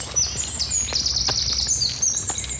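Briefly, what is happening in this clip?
Songbirds singing.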